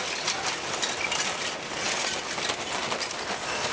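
Large lumps of holm oak charcoal clattering as they are poured out of a paper bag onto the grill's bed of ash: a dense run of clicks and knocks from the hard pieces tumbling together.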